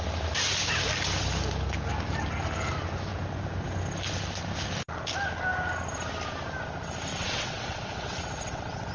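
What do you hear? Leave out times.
Leafy vines and branches rustling and snapping as they are pulled apart by hand.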